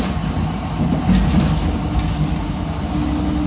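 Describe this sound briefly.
HCP 123N tram running on its rails, heard from inside the car: a continuous low rumble of the wheels and running gear with a steady hum from the electric drive.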